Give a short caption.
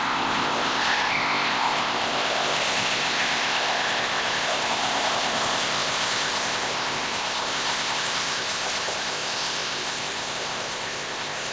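Steady hiss of city traffic on wet roads: tyres running on wet tarmac, with no single vehicle standing out.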